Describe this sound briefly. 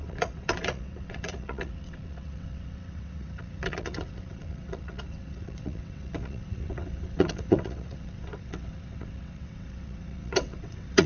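Socket ratchet clicking as a hood-hinge bolt is turned.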